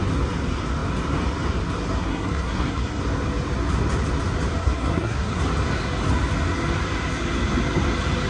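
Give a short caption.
V set intercity electric train running along the track, a steady rumble of wheels on rail heard from the side of the carriage.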